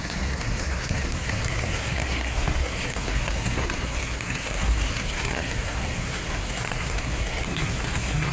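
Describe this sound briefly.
Steady patter of light rain on leaves and grass.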